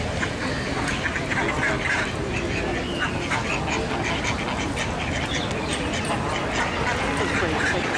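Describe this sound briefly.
Waterfowl calling in quick runs of short repeated calls.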